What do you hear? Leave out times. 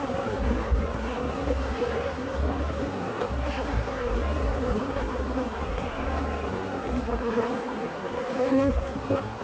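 A colony of honeybees buzzing steadily around an opened hive as brood frames are lifted out, with a low rumble underneath.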